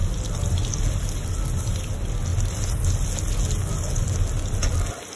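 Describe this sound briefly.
Besan-battered potato balls (aloo bade) sizzling as they deep-fry in hot oil in a kadhai: a steady hiss.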